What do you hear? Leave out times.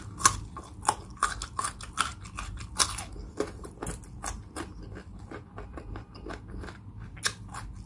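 A person chewing food close to the microphone, with crunchy bites and wet mouth clicks.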